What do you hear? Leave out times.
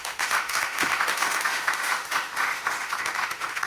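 A small audience applauding. The clapping starts just after the opening.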